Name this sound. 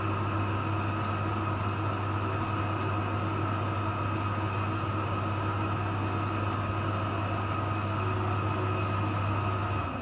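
meat grinder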